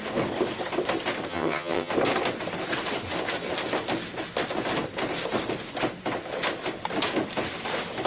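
Irregular clicks and knocks of metal and plastic parts being handled as a long bolt is worked through a scooter's front end and steering column. The sharpest knocks come at the start and about two seconds in.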